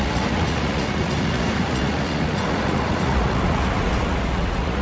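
A car running steadily as it drives, a continuous engine and road noise with no change in pace.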